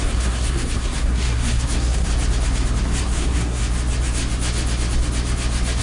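Pencil shading on drawing paper: quick, scratchy back-and-forth strokes repeating a few times a second, laying down a dark area of tone. A low steady hum runs underneath.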